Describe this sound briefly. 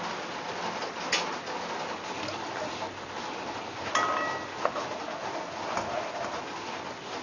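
Coconut milk with green curry paste simmering in a pot over a gas burner, a steady bubbling hiss, with a spatula stirring.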